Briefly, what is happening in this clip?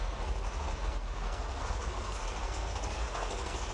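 Big Thunder Mountain Railroad mine-train roller coaster running along its track: a steady, loud rumble of the cars and wheels.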